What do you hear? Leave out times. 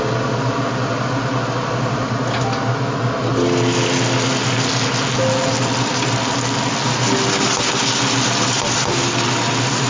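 Meat-stuffed fried tofu pouches sizzling in oil in a cast-iron skillet.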